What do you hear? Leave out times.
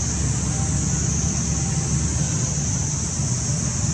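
Steady outdoor background noise: a low rumble under a continuous high-pitched drone, with no distinct event.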